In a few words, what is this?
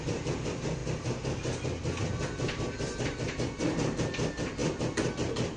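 machine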